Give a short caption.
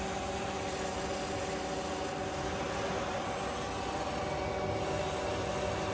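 Freeport SGS-1632AHD hydraulic surface grinder running with its wheel spinning and its table traversing under hydraulic drive at an increased table speed: a steady machine hum with several steady tones and no knocks.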